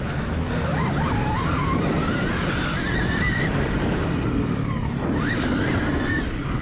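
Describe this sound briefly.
Motocross dirt bike ridden at speed around a dirt track, its motor pitch rising and falling with the throttle over heavy rumble and wind noise.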